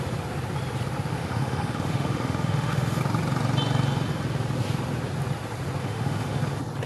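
A motor vehicle engine running as a steady low rumble, growing a little louder in the middle and easing off again.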